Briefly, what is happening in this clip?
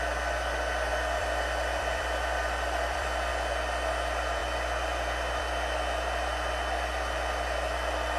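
Handheld embossing heat tool blowing steadily, a rush of hot air with a steady whine from its fan motor, as it melts embossing powder on stamped cardstock.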